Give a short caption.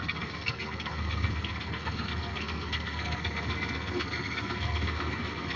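Hind 999 combine harvester running under load while harvesting a standing crop: a steady engine drone with a low rumble and the clatter of the working machinery.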